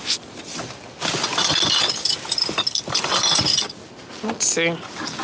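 Black plastic garbage bags being rustled and shifted inside a plastic wheeled trash cart. A burst of crinkling and knocking starts about a second in and lasts a couple of seconds.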